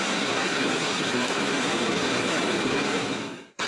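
NSB Class 73 electric train moving through the station, a steady rumble of wheels and running gear with a faint hum. It fades out near the end and an abrupt cut brings in a sharp burst of new sound.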